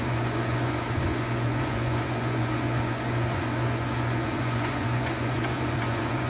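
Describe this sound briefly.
A steady low machine hum that holds even throughout.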